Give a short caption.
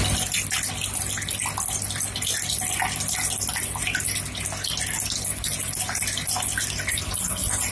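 Small indoor tabletop fountain: water trickling and dripping over stacked pebbles into a basin, with many small plinks of falling drops over a low steady hum.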